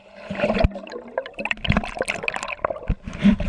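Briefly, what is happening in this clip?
Underwater sound through a GoPro's waterproof housing: a muffled water wash with a few light knocks.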